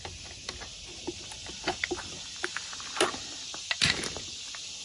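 Small metallic clicks and taps as a filter can cutter is taken off a cut-open spin-on fuel filter canister and the cut lid is handled, with two louder sharp clacks about three and four seconds in.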